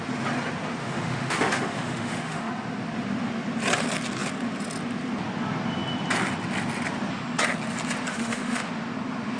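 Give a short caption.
Steady low hum with scattered sharp clicks of metal tongs handling fried breaded bread croquettes.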